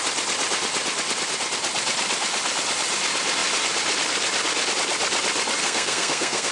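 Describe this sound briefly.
Kaman K-MAX intermeshing twin-rotor helicopter at takeoff power during its hover check and lift-off: a loud, rapid, evenly spaced rotor-blade chop, with a thin steady whine above it.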